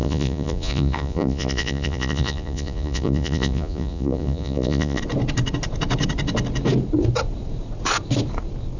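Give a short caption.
A small blade scraping and tapping on a sheet of glass while it spreads and mixes glue, in an uneven run of light scratches with a few sharper taps.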